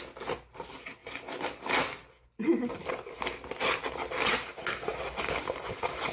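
Small cardboard box being opened by hand: flaps scraping and tearing, with a sharp rip about one and a half seconds in, then a busy crinkling rustle of cardboard and packaging being handled.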